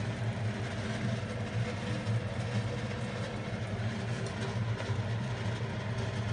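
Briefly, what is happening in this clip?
A steady low mechanical hum, like a motor running.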